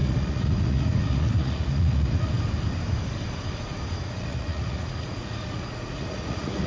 Tangará, Rio Acima - MG, 34300-000, Brasil - Mosquitoes and light rain with thunderstorms
Evening in the interior of Minas Gerais, Brazil.
Mosquitoes and light rain with thunderstorms.